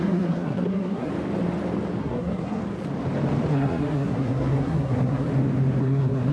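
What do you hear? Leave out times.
Outboard-powered boats running at speed through choppy water, a steady engine drone over the rush of spray and wind on the microphone. The engine tone shifts a couple of times as one boat gives way to the next.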